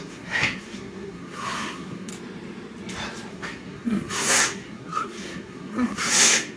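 A man breathing hard while doing burpees: forceful, noisy exhales every second or two, the loudest at the very start and about four and six seconds in.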